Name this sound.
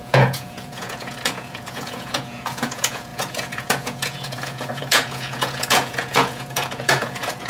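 RC car body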